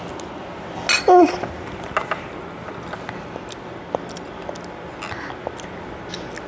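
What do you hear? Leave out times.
A toddler eating finger food, with faint clicks and mouth sounds of chewing.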